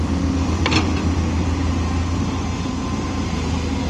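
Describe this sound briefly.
Diesel engines of hydraulic excavators running under load as they dig and load soil, a steady low drone throughout.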